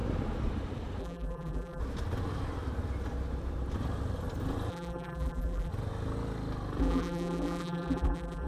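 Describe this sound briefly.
Yamaha XTZ 250 Ténéré's single-cylinder engine running on the move in traffic.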